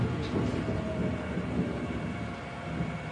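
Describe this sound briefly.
Inside a moving metro train car: a steady low rumble from the carriage and its wheels on the track, getting gradually quieter.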